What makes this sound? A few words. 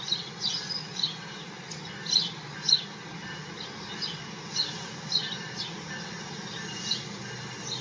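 birds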